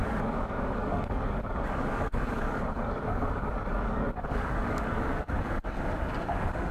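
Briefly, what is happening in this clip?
Steady road and tyre noise heard from inside a moving car crossing a suspension bridge, with the engine running underneath. The noise dips briefly a few times.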